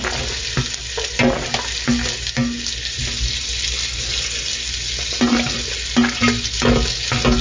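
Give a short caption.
Diced onions and jalapeños frying in bacon grease in a nonstick pan, with a spoon stirring and scraping against the pan in short clicks.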